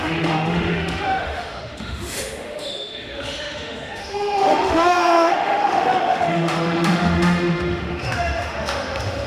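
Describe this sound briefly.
Basketball game sounds in a gym: a ball bouncing on the hardwood court amid players' and spectators' voices.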